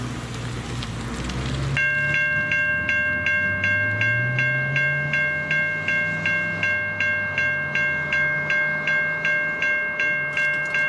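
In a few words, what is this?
crossing bell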